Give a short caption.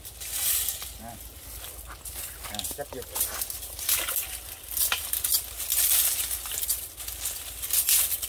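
Outdoor rural ambience: a steady low rumble under scattered rustling and crackling, with faint voices.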